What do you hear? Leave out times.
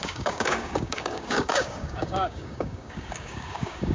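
Skateboard urethane wheels rolling on concrete, with sharp clacks of the board popping and landing at several points.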